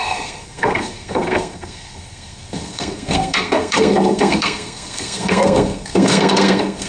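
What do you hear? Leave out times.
Screwdriver and metal door parts of an Early Ford Bronco being worked to remove the wing window: irregular clinks, knocks and scraping of metal on metal.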